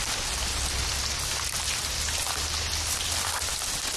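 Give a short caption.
Locusts chewing grass: a faint, irregular crackle of small clicks and ticks.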